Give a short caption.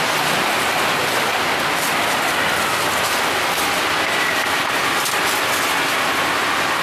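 A knife knocking and chopping on a thick wooden chopping board as meat is cut, irregular sharp knocks, over a steady hiss of street traffic.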